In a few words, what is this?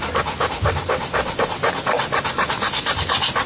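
eraser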